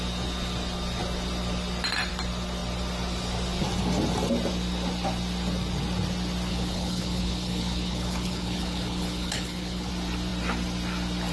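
A metal spoon clinking against ceramic and aluminium kitchenware three times, with a little softer scraping between, over a steady low hum.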